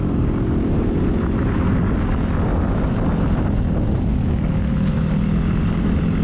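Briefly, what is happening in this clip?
Dirt bike engine running at a steady pitch, with wind rushing over the microphone as the bike moves.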